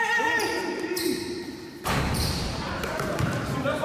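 Basketball bouncing on a hard indoor gym court during a game, with a few short sharp bounces in the second half. Players' voices and shouts carry through the large gym hall.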